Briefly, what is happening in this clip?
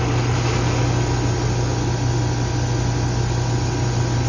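Airbrush hissing steadily as it sprays coats of candy red paint, over the steady hum of a spray booth fan.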